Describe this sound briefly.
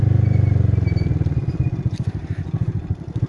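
Motorcycle engine running steadily.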